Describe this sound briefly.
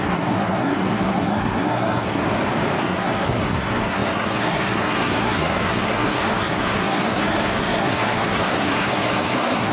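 Ocean surf washing in at the water's edge.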